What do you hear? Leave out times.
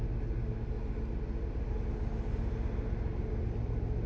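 Engine and road noise of a moving road vehicle heard from on board, a steady low drone.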